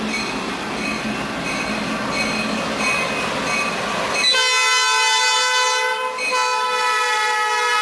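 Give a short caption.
CN diesel freight locomotive passing close by, engine running with wheel noise.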